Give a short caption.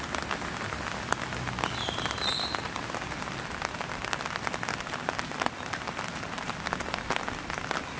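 Steady rain falling, with many small sharp drop hits throughout.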